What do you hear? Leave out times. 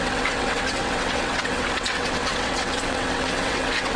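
Backhoe loader's diesel engine running steadily under load, driving the hydraulic concrete mixer bucket.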